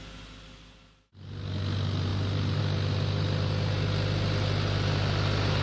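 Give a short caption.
John Deere tractor's diesel engine running steadily as it pulls a Deutz-Fahr KM 22 CR mower through grass. The engine fades slowly as the tractor draws away.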